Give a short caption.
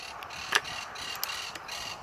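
Monk parakeets squawking over and over.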